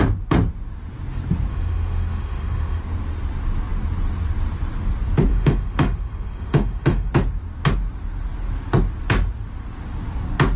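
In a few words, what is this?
hammer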